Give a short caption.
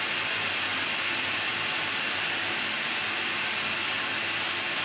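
Compressed air hissing loudly and steadily through the Russell snow plow's flanger air control valve as the valve is worked to lower the flanger, drawing down the plow's air pressure.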